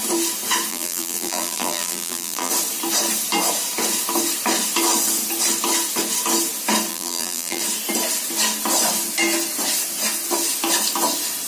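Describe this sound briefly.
Chopped bitter gourd sizzling in hot oil in a non-stick pan, stirred and turned with a wooden spatula that knocks and scrapes against the pan many times. The vegetable is being sautéed until it softens.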